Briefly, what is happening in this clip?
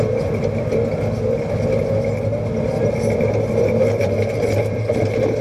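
Side-by-side UTV engine running steadily at low trail speed, heard from inside the open cab, with scattered light rattles and clicks.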